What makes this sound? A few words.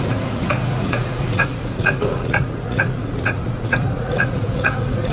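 ticking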